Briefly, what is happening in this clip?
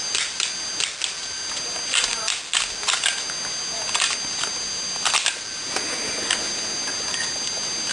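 Sharp plastic clicks and clacks of a Lego bolt-action pistol as its parts are handled and its mechanism is worked.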